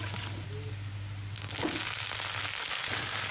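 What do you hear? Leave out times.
Rice and greens sizzling in a hot wok while a metal spatula stirs and scrapes against the pan.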